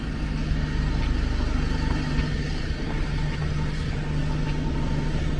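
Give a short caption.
Road traffic.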